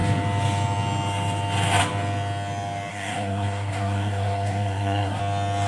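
Electric hair clipper buzzing steadily.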